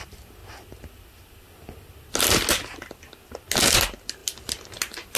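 Clear plastic sheet crinkling as a cat moves under it: two loud crinkling bursts, about two and three and a half seconds in, with lighter crackles after.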